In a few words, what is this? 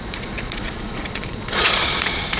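Rubik's Cube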